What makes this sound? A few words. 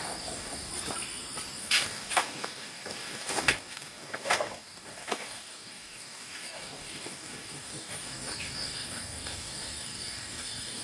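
rooster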